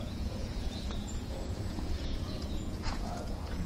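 Outdoor background noise: a steady low rumble with a few faint chirps and ticks.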